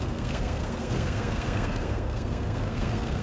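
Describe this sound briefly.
Steady, loud rumble of a car driving through a thunderstorm, heard from inside the car: road and wind noise with rain on the body and windshield.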